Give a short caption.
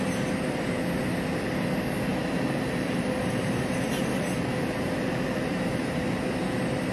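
Electric nail drill (e-file) with a sanding band running at a steady speed as it files down acrylic nails, a constant motor whine with the light grinding of the band on the acrylic.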